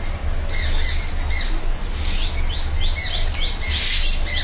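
A small bird chirping in short runs of quick high notes, with a steady low hum underneath.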